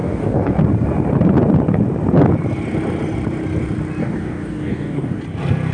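Wind buffeting the microphone of a moving motorbike in uneven gusts, with the bike's engine running steadily underneath.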